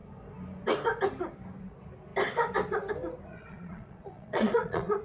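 A person's voice in three short bursts, over a faint steady low hum.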